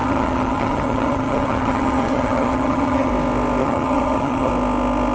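Rocket Espresso Stone espresso machine's pump running steadily while a shot is pulled, a steady hum with several even tones, cutting off with a click near the end as the shot is stopped.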